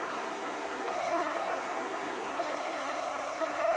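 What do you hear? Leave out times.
A car driving, heard from inside.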